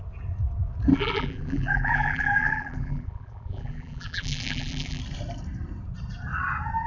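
Farm animals calling: one drawn-out call about a second in and another near the end. In between, a short splash of water as a wet cloth is wrung out.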